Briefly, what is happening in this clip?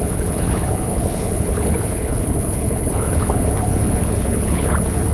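Steady low background rumble with a faint hiss and a few faint ticks, with no distinct event.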